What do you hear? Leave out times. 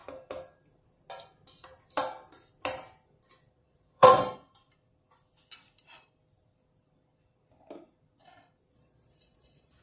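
Irregular clinks and knocks of small steel bowls, a plate and a utensil as ingredients are tipped into a food chopper's bowl.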